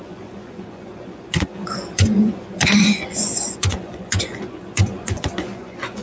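Typing on a computer keyboard: irregular key clicks with short pauses, starting about one and a half seconds in.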